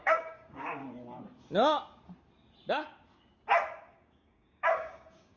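Short, sharp barks from two dogs playing, about one a second, each with a quick rise and fall in pitch. A person's voice says "no" among them.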